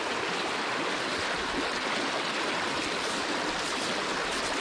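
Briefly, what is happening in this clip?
Fast-flowing river rushing over rocks close by, a steady, loud wash of water, with irregular low rumbles of wind on the microphone.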